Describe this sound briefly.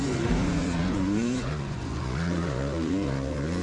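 Enduro dirt bike engine revving up and down over and over as it is ridden through soft sand, heard from the rider's own bike.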